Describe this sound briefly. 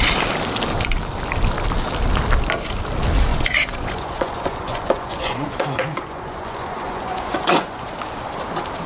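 A metal ladle stirring borscht in a large wide pan over a fire: a steady hiss under repeated clinks and scrapes of the ladle against the pan.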